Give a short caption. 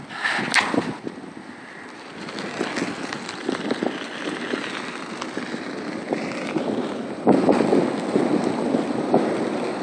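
Wind buffeting the microphone in gusts that come and go, faint overall.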